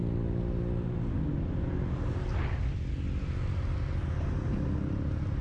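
A small Honda motorcycle's single-cylinder engine running while riding, its note shifting about a second in, over wind rush and the hiss of tyres on a wet road.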